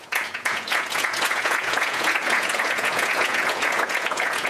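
Theatre audience applauding: a dense, steady patter of many hands clapping that swells sharply a moment in and stays loud.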